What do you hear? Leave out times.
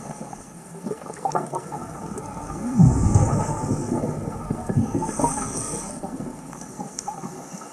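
Scuba diver breathing through a regulator underwater.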